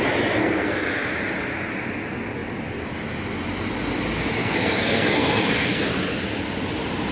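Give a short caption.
Cars driving past on a wet road, the tyre hiss swelling and fading with each car over a steady traffic hum, four passes in all.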